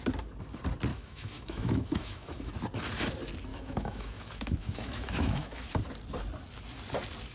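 Packaging being handled: plastic sheeting and bubble wrap crinkling and cardboard rubbing, in irregular rustles with small knocks.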